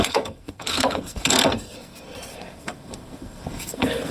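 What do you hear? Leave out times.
Socket ratchet clicking in quick runs with metal tool clatter as bolts are tightened on a front brake caliper assembly, broken by a few short pauses.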